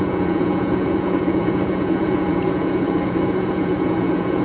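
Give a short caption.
A steady machine hum with an even rushing noise underneath, unchanging in pitch and level throughout.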